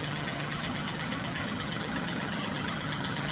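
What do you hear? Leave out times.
Tractor engine running at low, steady speed as the tractor drives slowly past.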